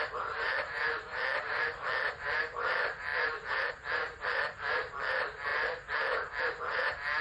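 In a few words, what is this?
frog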